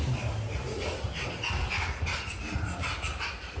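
Soft breathing and rustling close to the microphone, with faint whispered sounds and a low rumble underneath, as worshippers sit between two prostrations of the prayer.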